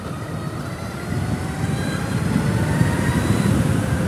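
Electric motorcycle accelerating on the road: a thin whine from the electric drive rises slowly in pitch over a steady rumble of wind and tyre noise, growing louder about a second in.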